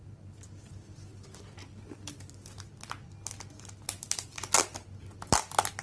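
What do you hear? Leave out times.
Clear plastic wrapping crinkling as it is peeled open and slid off a boxed CD and Blu-ray set.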